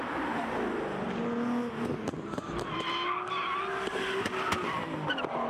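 Drift car's engine revving hard with tyres squealing as it slides, the engine pitch rising and falling throughout. A few sharp clicks sound in the middle.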